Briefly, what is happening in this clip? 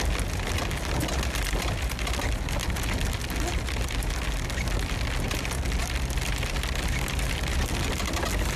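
Rain hitting a Jeep's roof and windshield as a dense stream of irregular sharp ticks, heard from inside the cabin, over the steady low rumble of the engine and tyres on a rough, wet dirt track.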